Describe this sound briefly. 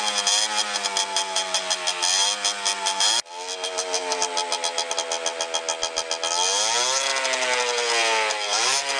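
Honda MTX two-stroke enduro engine idling.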